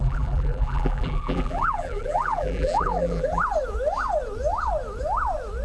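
Emergency vehicle siren in a fast yelp, its pitch sweeping up and down nearly twice a second, fainter at first and steady from about two seconds in, over the low rumble of a moving car.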